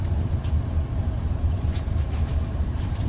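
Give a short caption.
Inside a coach: the diesel engine and road noise run as a loud, low rumble while the bus is under way.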